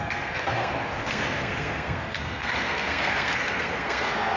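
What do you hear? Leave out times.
Ice hockey game in an arena: scattered sharp clacks and knocks of sticks, puck and boards over a steady wash of arena noise and spectator voices.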